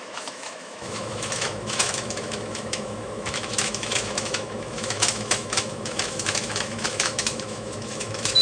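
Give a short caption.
Stiff paper tea packaging crinkling and crackling as it is folded and rolled shut by hand.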